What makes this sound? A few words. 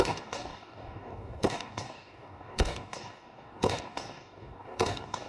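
rifle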